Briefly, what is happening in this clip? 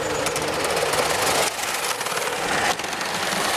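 1:32 scale butane-fired live steam locomotive running on track.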